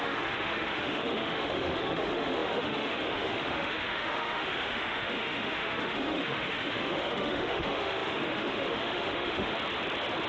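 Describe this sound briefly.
Mazda RX-8's rotary engine running hard, heard from inside the cabin as a loud, dense, noisy sound.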